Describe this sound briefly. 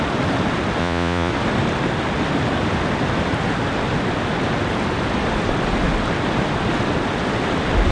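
Whitewater river rapids rushing steadily, a dense, unbroken hiss of churning water.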